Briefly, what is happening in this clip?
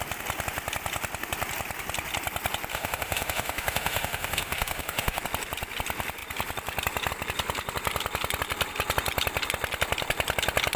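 A 16 hp diesel engine running steadily as it belt-drives a tube-well pump, with a strong stream of water gushing from the outlet pipe and splashing into a concrete tank.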